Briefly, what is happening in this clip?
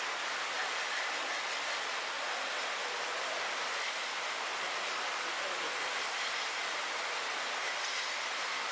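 A small lathe running, drilling into a metal workpiece turning in its collet, with long spiral chips coming off: a loud, steady mechanical noise.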